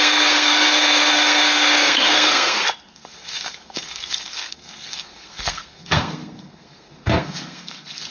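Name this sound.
drill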